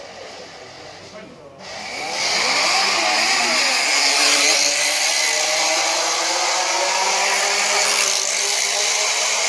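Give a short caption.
Tiny 1.5 cc two-stroke model engine of a Class 1 tethered racing car, running at a high-pitched scream.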